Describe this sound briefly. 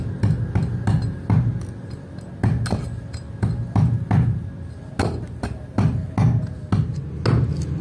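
An axe blade chopping and shaving a wooden handle blank against a log.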